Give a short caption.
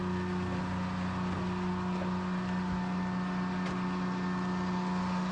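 1953 Detroit Diesel two-stroke engine running steadily at constant speed, driving a 1940s Corley circular sawmill through its belt and pulley, the saw turning over without cutting.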